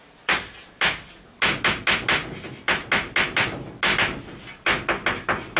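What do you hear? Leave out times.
Chalk tapping and scraping on a blackboard as characters are written.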